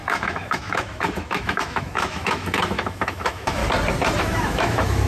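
Several knives chopping on a wooden board, quick irregular knocks several a second. About three and a half seconds in, a low steady rumble joins underneath.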